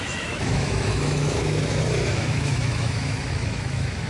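A motor vehicle's engine passing on the street, growing louder about a second in and easing off near the end, over general street traffic.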